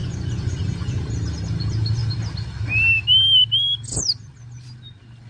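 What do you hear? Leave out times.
Hill blue flycatcher (tledekan gunung) singing.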